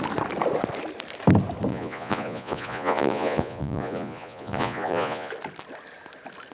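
Paddling and water sloshing around a Sun Dolphin kayak as it glides in toward shore, with a few sharp knocks, the loudest about one and a half seconds in; the sound dies down near the end as the boat slows.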